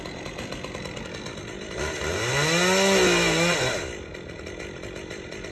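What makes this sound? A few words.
chainsaw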